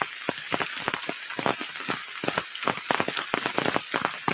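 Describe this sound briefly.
Heavy rain falling steadily, a dense patter of individual drops striking close by.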